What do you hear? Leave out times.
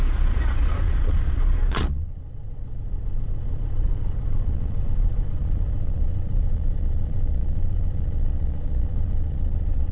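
Opel Zafira 2.0 DTI four-cylinder turbodiesel idling steadily, heard from inside the cabin.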